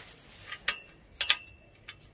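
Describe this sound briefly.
Irregular sharp clicks and light clinks as small fittings are handled and pushed onto the powder-coated steel tubes of a hammock stand; a few of the clinks ring briefly like struck metal.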